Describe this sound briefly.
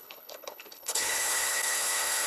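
DeWalt cordless drill boring a hole through a steel elevator bolt held in a bench vise.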